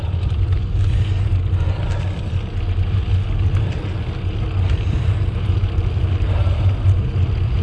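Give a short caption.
Steady low rumble of riding a bicycle: wind and tyre noise on the microphone.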